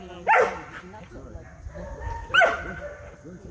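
Young Airedale terrier barking at a decoy during bite-work training: two short, sharp barks about two seconds apart.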